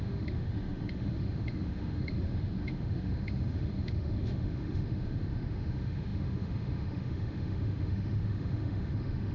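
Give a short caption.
Electric car driving at road speed: a steady low rumble of tyre and wind noise, with no engine sound.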